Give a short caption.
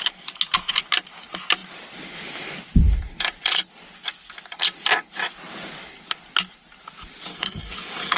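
Hands handling small metal gear: a long, irregular run of sharp metallic clicks and clinks.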